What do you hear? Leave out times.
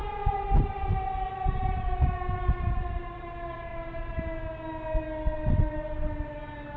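Federal Signal 2001-130 outdoor warning siren sounding a tornado warning.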